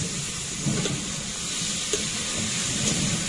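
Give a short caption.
Radish and brinjal sizzling in oil in an iron wok over a wood fire.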